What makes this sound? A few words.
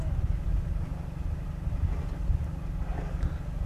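voices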